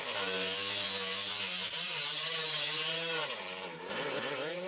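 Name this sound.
dirt bike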